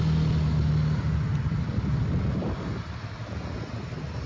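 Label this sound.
golf cart engine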